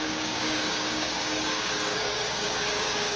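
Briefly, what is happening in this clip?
Electric hair clippers running with a steady hum.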